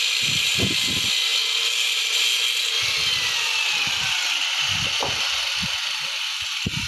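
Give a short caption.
Electric angle grinder cutting marble stone.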